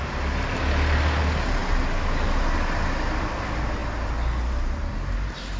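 A motor vehicle driving past on the street: a steady rush of engine and tyre noise with a low rumble that swells about a second in and fades near the end.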